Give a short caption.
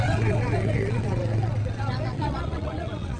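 A crowd of people talking over one another, many voices overlapping into a babble, with a low hum that comes and goes underneath.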